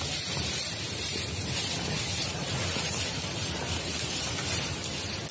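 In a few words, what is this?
insects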